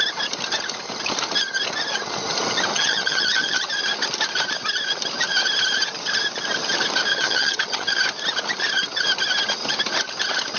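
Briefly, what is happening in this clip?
Steady, slightly wavering whine of an Axial SCX10 radio-controlled truck's electric motor and gears, heard close up from on board, over the rough rustle of its tyres on dirt.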